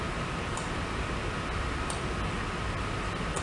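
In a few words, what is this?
computer mouse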